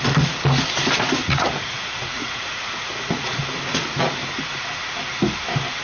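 Handling noise as a sheet of crayon-drawn paper is picked up and held close: a quick run of knocks and rustles in the first couple of seconds, then scattered light taps over a faint steady hiss.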